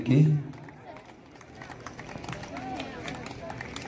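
Speech: a man's voice calling out a name ends about half a second in, followed by quieter background chatter of people.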